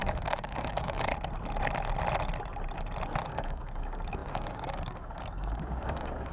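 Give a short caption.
Jeep Wrangler driving over a rough dirt trail: steady vehicle noise with frequent small knocks and rattles.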